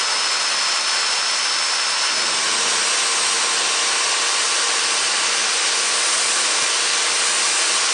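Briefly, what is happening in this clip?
Nagano 3.6 kVA gasoline generator running under a load of about 2400 W, with an electric chainsaw and an electric string trimmer running off it together, their motors whining steadily.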